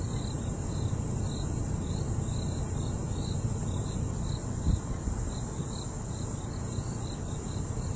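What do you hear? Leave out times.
Insect chorus: a steady, shrill high-pitched drone throughout.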